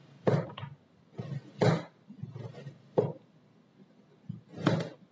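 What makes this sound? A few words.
knife cutting sand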